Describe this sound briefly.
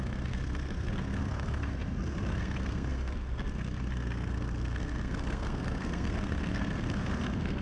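Briggs & Stratton LO206 single-cylinder four-stroke kart engine running hard under racing load, heard loud from onboard the kart, its note shifting a little in pitch.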